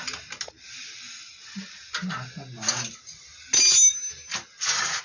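Handling noise of hands and tools working on battery cables, with one sharp metal clink that rings briefly about three and a half seconds in.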